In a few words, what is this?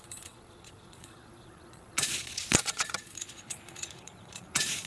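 rifle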